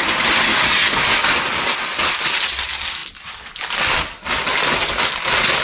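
Packing material being crumpled and crinkled in handfuls while an item is packed into a cardboard shipping box, an irregular run of crackling with short pauses.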